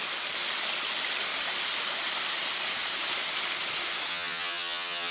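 Small spring-fed waterfall: cold spring water pouring out of the bank and splashing onto the stones below, a steady rush.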